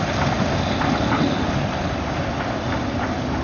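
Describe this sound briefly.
Motor Rail Simplex narrow-gauge diesel locomotives hauling a train of coaches past and away.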